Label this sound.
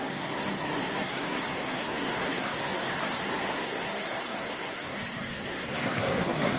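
ocean waves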